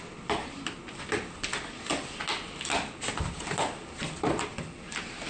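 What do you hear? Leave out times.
Cats pawing and clawing at a cardboard box.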